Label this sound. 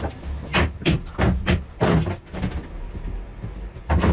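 workbench clatter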